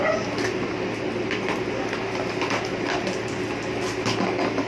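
Paper gift bag crinkling and rustling as it is pulled open and rummaged in, with irregular sharp crackles.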